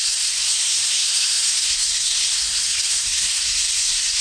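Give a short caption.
Small steam tank locomotive standing with steam blowing off above it: a loud, steady hiss, typical of the safety valves lifting at full boiler pressure.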